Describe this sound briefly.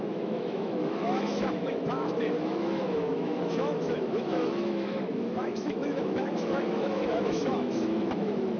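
A pack of winged sprint cars racing on a dirt oval, several V8 engines running hard at once, their overlapping pitches rising and falling as the cars go through the turns and down the straight.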